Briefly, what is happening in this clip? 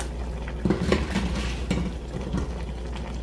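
Pot of macaroni and vegetable sauce simmering, with scattered soft knocks and taps as cubes of baked tofu are dropped in and set on top. A steady low hum runs underneath.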